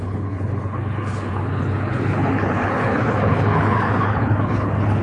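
Vehicle noise: a steady low engine hum, with a broad rushing sound that grows louder from about a second in.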